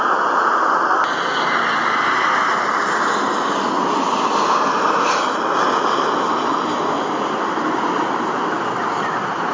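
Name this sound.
jet engine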